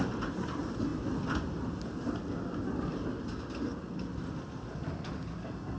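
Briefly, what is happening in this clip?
Korail rheostat-controlled (신저항) electric multiple unit running along the line, heard from inside the passenger car: a steady rumble of wheels on rails with scattered sharp clacks over rail joints.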